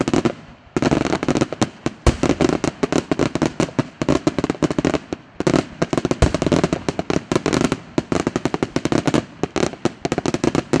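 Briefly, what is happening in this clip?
Daytime aerial fireworks shells bursting in a dense, rapid barrage of bangs and crackling reports.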